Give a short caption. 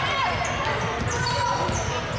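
A basketball bouncing on a hardwood gym floor during play, over continuous chatter and calls from players and spectators echoing in a large gym.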